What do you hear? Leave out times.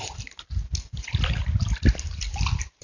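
A dachshund splashing and pawing in shallow stream water, the water sloshing and splattering in irregular bursts with short pauses between.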